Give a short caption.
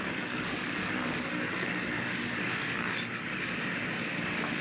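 Antonov An-2's nine-cylinder radial engine and propeller running steadily as the biplane taxis on the grass.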